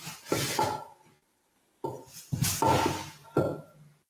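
Hand tools handled and set down on a wooden workbench: several separate knocks and clatters, the loudest about three seconds in.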